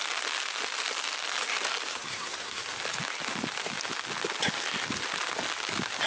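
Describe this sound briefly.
Rain pattering on an umbrella held over the camera: a steady hiss with many small drop ticks.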